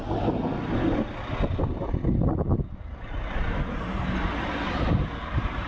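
Traffic passing close by on a highway: the running of a vehicle going past, dropping briefly about three seconds in, then more vehicle noise.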